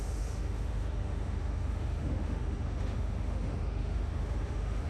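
Steady low rumble of a ferry's engines mixed with wind buffeting the microphone on the open deck.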